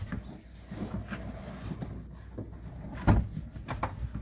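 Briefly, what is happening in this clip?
Folded rear seat of a car being lifted out through the back door: scattered knocks and rustling as the seat frame and fabric bump and rub against the door opening.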